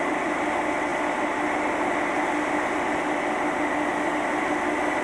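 Class 43 HST diesel power car engine running steadily, a drone with a steady high whistle over it.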